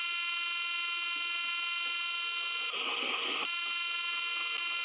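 A steady, buzzing horn tone sounds for about three seconds, gives way for under a second to a rushing noise, returns, and cuts off abruptly at the end.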